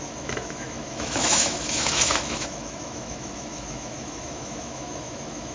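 Crickets chirping steadily in the background: an even, high pulsing trill repeating about one and a half times a second. Two short bursts of hiss come about one and two seconds in.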